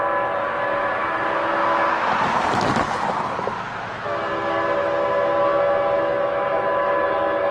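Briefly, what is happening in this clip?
Nathan K5H five-chime air horn on an approaching freight locomotive, sounding a chord in two long blasts, one short and one long: the standard grade-crossing signal.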